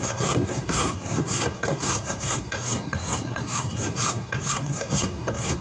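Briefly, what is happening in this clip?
Rasp scraping along a hickory axe handle in quick repeated strokes, shaping the wood.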